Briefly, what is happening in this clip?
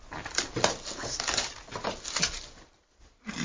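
Hands handling and opening a cardboard Panini Absolute Football hobby box.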